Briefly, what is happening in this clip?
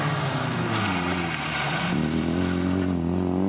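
Opel Corsa B race car's engine driven hard on a wet track, its revs climbing and falling over and over as it accelerates, lifts for corners and changes gear, with several sharp drops in pitch.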